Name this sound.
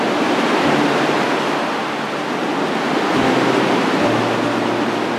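ocean waves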